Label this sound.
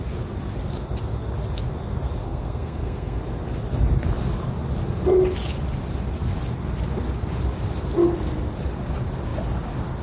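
puppy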